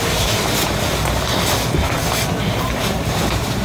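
Low room noise with a few faint, short knocks and rustles spread through it.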